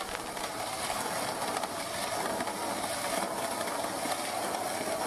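Steady static-like hiss with fine crackle, even and unbroken throughout.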